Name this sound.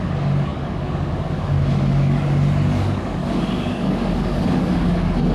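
engine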